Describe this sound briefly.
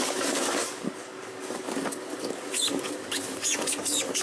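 Bedding fabric rustling and scuffing as a duvet, its cover and pillows are handled, with scattered soft knocks and clicks, over a faint steady hum.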